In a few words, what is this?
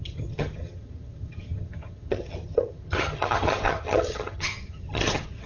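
rustling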